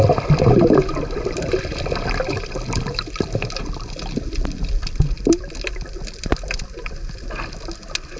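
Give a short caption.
Underwater sound from a camera below the surface with swimming divers.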